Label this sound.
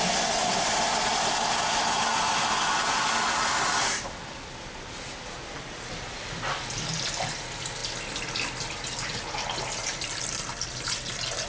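water tap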